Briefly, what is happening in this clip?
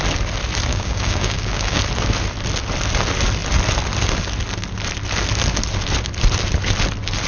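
Clear plastic packaging crinkled and rustled close to the microphone, a continuous dense crackling.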